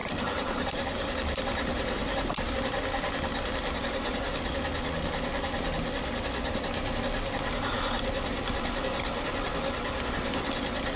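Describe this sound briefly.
United Model 640 vintage electric mantel clock running, its synchronous motor giving a faint, steady hum. A few sharp clicks come at irregular moments.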